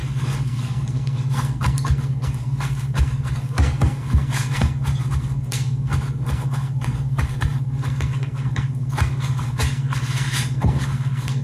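Paper towels rustling and patting against wet catfish fillets on a paper plate as they are dabbed dry, with scattered soft clicks and a couple of sharper knocks, over a steady low hum.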